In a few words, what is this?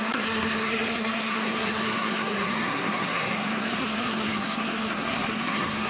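engine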